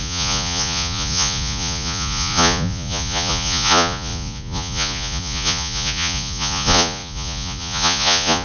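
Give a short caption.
Plastic bubble wrap crinkling and rustling as it is unwrapped from a model locomotive by hand, with a few sharper cracks.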